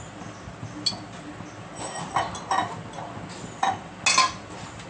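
Kitchen utensils clinking and knocking against a metal kadai: a few scattered light clinks, with the loudest quick cluster about four seconds in.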